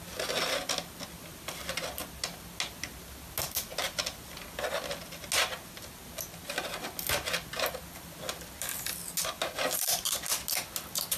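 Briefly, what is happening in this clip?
Handling noise from a 1:18 scale diecast model car turned over in the hands: irregular light clicks, taps and brief scratchy rubs as its metal body and plastic parts shift and knock.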